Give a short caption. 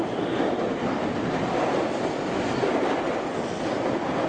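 Tobu 50050 series electric commuter train pulling out and picking up speed past the platform, its wheels clattering over rail joints and points.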